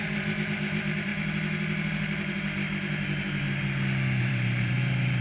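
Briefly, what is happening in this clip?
Quadcopter drone's electric motors and propellers, heard through a camera mounted on the drone itself, giving a loud, steady buzzing whine.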